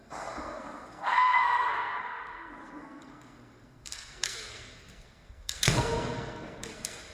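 Kendo kiai shouts ringing through a large hall, with sharp impacts from the match: quick clacks and, about five and a half seconds in, a heavy stamp on the wooden floor followed by another shout.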